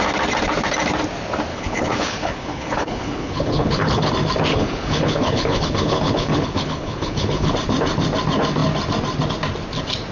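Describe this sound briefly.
Hobby razor saw cutting through the mounting lugs of a model locomotive body in quick back-and-forth strokes.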